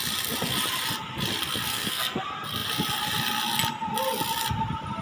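Arc welding on a steel beam connection: a crackling hiss that stops and restarts several times, over a steady hum of machinery.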